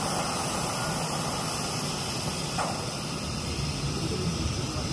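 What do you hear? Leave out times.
A 7¼-inch gauge live steam Southampton Docks tank locomotive running with its train of wagons, growing louder as it nears and passes.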